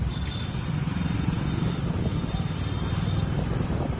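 Steady low rumble of engine and road noise, heard from a motorcycle riding through town traffic with other motorcycles around it.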